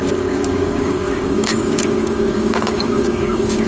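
A few sharp metal clinks of hand tools on a motorcycle's gear lever and its bolt as the lever is unbolted with a spanner and taken off, over a steady low hum.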